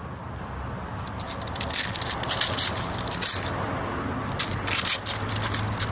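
A crispy, flaky black crust crackling and crumbling as fingers press and pick at it, with a run of sharp crackles starting about one and a half seconds in. A steady low hum runs underneath.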